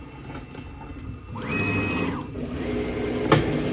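Stepper motors of a Onefinity Elite Foreman CNC whining through a rapid gantry move: the pitch rises, holds, then falls as the machine speeds up and slows to a stop. A lower steady hum follows, with a single sharp click about three and a half seconds in.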